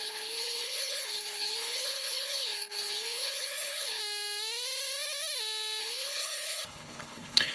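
ZOIC PalaeoTech Trilobite pneumatic air scribe running, with its stylus chipping at rock matrix. The faint buzz sags in pitch and recovers about every one and a half seconds as the pen is pressed to the stone and eased off. It cuts off suddenly near the end.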